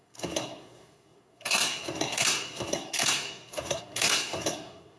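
Old high-voltage DC mechanical relays in a telescope's original control panel clacking as they switch: one clack, then after about a second a quick run of about seven clacks, each dying away briefly.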